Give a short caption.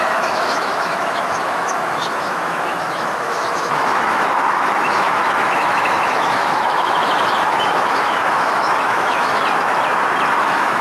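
Train horn sounding a series of blasts.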